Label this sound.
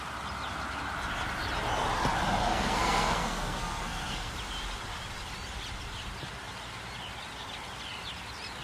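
passing vehicle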